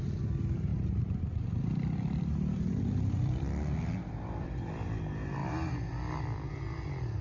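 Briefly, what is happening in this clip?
Dirt bike engines running and revving as the bikes ride, engine pitch rising and falling with the throttle.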